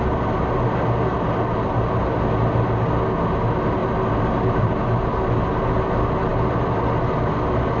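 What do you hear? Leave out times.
John Deere 6230 Premium tractor's turbodiesel engine running steadily, heard from inside the cab, with a high turbo whistle.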